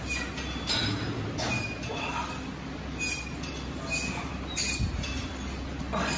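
Steady noise of gym fans running, with metal clinks of dumbbells and a dull thump about four and a half seconds in.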